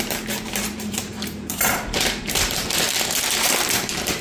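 Plastic bag of shredded mozzarella crinkling and rustling as it is handled, a quick run of crackles that grows busier about halfway through.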